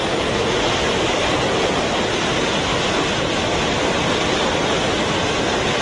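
A steady, unvarying rushing noise with a low rumble underneath.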